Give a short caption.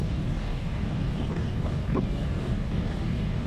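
Steady low rumble of cockpit noise inside an Airbus A320 on approach: airflow and engine noise heard from the flight deck, even and unchanging throughout.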